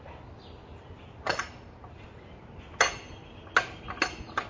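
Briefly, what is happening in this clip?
Sharp metallic clicks and clinks as a chisel bit is fitted into the chuck of a Makita electric jackhammer that is not running. A few scattered clicks come first.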